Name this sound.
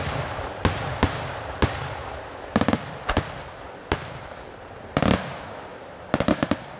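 fireworks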